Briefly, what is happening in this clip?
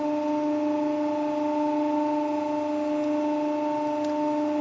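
Hydraulic press motor humming steadily while a toy model Audi R8 is crushed.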